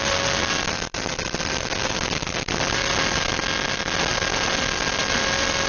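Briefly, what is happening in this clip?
Electric motor and rotors of an Align T-REX 500 RC helicopter in flight, heard from a camera mounted on the helicopter: a steady, high whine over a loud rushing noise, clipping the recording.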